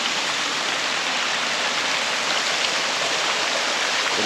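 Small waterfall running steadily: a continuous, even rush of falling water.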